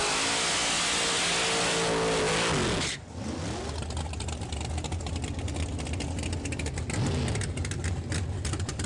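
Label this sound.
car engine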